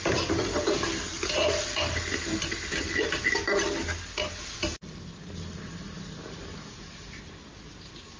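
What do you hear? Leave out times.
A metal spoon scraping and knocking around inside an aluminium pressure cooker as rice and spices are stirred, over a sizzle of frying.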